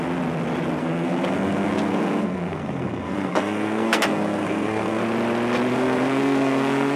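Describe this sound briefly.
A stockcar's engine heard from inside the cockpit, rising and falling in pitch again and again as the throttle is worked through the laps.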